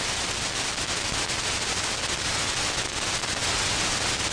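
Steady hiss of an old film soundtrack, with scattered faint clicks and pops.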